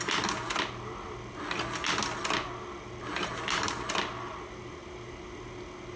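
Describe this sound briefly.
Vivitar slide projector cycling its slide-change mechanism.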